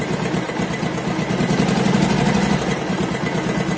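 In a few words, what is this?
motorcycle engine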